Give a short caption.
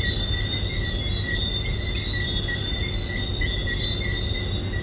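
Chorus of many frogs: short, high chirping calls overlapping continuously, over a steady low hum.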